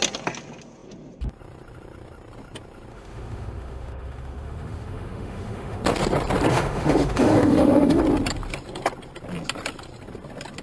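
Dashcam audio of car crashes: a loud impact right at the start as a car hits a flatbed truck, then car engine and road noise. A second, longer loud stretch of collision noise runs from about five and a half to eight and a half seconds in, and the sound cuts off abruptly near the end.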